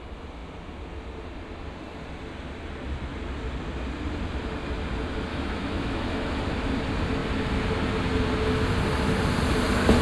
rudolstadt, station, regional train
At the station. A regional train destination Grossheringen arrives, stops with a nice pneumatic air pressure sound and departs again.
soundmap d - topographic field recordings and social ambiences
Rudolstadt, Germany, 6 October 2011, 16:42